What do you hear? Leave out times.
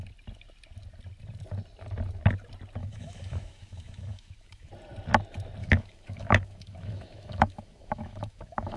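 Underwater sound picked up by a submerged GoPro 10: a muffled, uneven low rumble and wash of moving water. Scattered sharp clicks and taps run through it.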